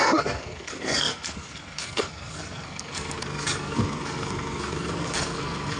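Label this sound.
vehicle engine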